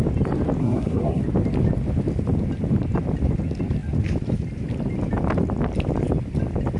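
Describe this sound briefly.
Wind buffeting the microphone: a steady low rumble that swells and fades, with scattered small knocks and clicks.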